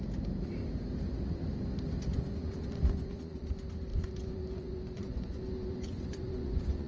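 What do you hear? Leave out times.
Jet airliner rolling out on the runway after touchdown, heard from inside the cabin with its ground spoilers raised.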